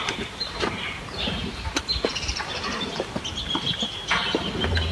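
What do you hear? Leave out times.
Cattle-shed ambience: scattered clicks and knocks from Holstein cows standing and shuffling at a feed rail, with faint bird chirps.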